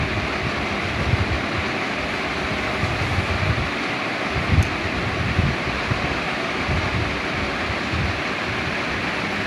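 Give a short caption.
Steady hiss with irregular low rumbling, like air buffeting the microphone.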